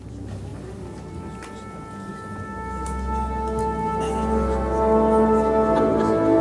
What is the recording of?
Soundscapes > Indoors
BBBC Orchestra Tune up Usher Hall
Scottish BBC Orchestra tuning up for Rufus Wainwright concert in the Usher Hall, Edinburgh. 20 September 2025. Recorded on an iPhone 11 from midway in the stalls. Only processing is fade in/out
ScottishBBCOrchstra, UsherHall, Orchestratuneup